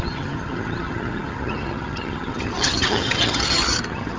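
Spinning fishing reel whirring fast for about a second near the end, with a hooked carp on the line.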